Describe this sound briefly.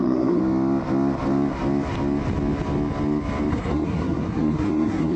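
Yamaha YZ450F single-cylinder four-stroke motocross engine under hard acceleration, revving up through the gears with a drop in revs at each upshift.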